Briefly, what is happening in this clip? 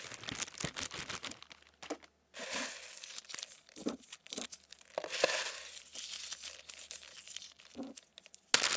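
ASMR handling sounds close to the microphone.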